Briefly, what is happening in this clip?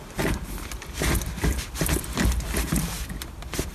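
Five-speed manual gear lever of a Mazda MX-5 NB being moved through the gates with the engine off.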